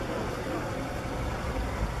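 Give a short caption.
Wind buffeting the camera microphone over a steady outdoor hiss.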